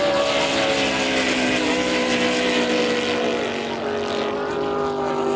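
Racing powerboat engines running at speed in a steady, loud drone whose pitch drifts slowly lower and drops a step about three and a half seconds in.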